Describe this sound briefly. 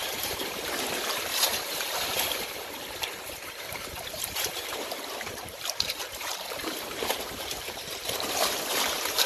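Running water, like a stream, flowing and splashing steadily.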